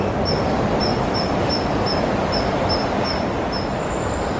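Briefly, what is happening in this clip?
Steady noise of heavy road traffic.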